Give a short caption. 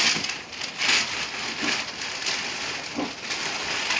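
Plastic bag and gift wrapping crinkling and rustling in several loud bursts as a cardboard box is handled.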